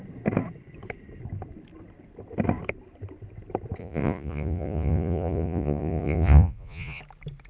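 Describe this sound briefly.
Scuba regulator exhaust bubbles rushing and rumbling past the camera underwater, in long bursts with quieter gaps between breaths.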